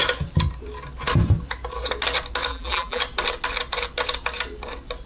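Buttons on a Xiegu G90 transceiver's front panel being pressed to re-run its SWR scan: a string of quick, irregular clicks, the loudest about one and a half seconds in.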